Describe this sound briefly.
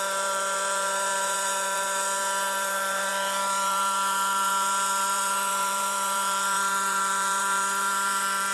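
A radio-controlled scale model helicopter of a Sikorsky HO3S-1G, with a combustion engine, running with its main and tail rotors turning. The engine and rotors make a steady, high whine of many tones.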